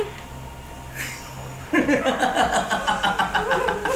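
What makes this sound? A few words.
laughter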